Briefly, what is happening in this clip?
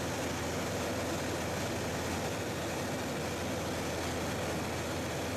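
Light propeller aircraft in flight, heard from inside the cockpit: the steady drone of its engine and propeller over a constant rush of air.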